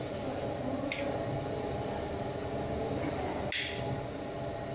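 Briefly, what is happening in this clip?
Small scissors snipping at the edge of a KN95 mask.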